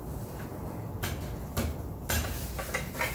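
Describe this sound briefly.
A handful of scattered light knocks and clicks from wooden boards and tools being handled while building a wooden door.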